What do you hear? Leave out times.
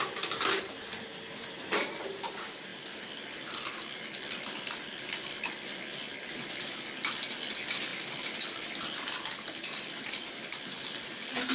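K'nex ball machine running: plastic balls rolling and dropping along plastic tracks and lifts, a continuous clatter of small clicks and rattles with occasional louder knocks.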